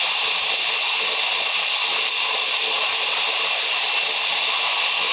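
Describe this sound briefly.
Small countertop blender running steadily, whipping a liquid strawberry mixture until it is frothy.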